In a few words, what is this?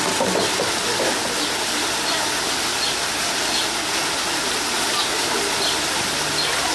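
fountain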